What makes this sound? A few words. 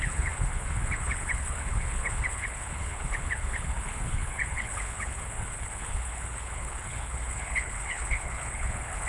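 bird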